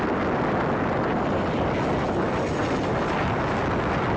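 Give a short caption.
A-10 Thunderbolt II jets taking off, their twin General Electric TF34 turbofans at takeoff power making a loud, steady, even noise, mixed with wind on the microphone.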